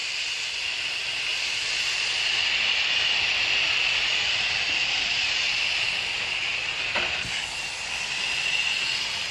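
Hose-end sprayer on a garden hose spraying foaming coil cleaner onto an air conditioner condenser coil: a steady hiss of spray.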